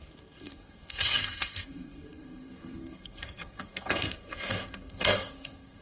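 Paper sugar sachets and condiment packets being handled: a few short rustling crinkles, then a sharp click about five seconds in.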